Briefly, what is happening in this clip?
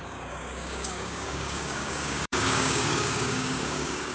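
A motor vehicle passing along the road unseen.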